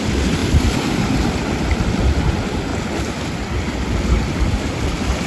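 Wind gusting over the microphone, with sea waves washing steadily underneath.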